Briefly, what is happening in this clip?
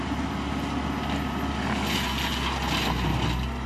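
Kubota tractor's diesel engine driving a PTO forestry mulcher, with noisy bursts of grinding as the mulcher chews into a brush pile.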